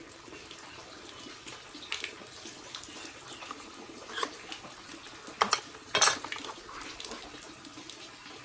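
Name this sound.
rooster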